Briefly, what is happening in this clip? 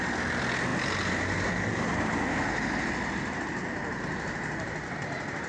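Street traffic.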